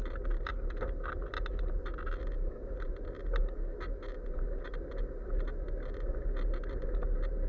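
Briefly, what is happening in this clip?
Wind buffeting and road rumble picked up by a bicycle-mounted action camera while riding.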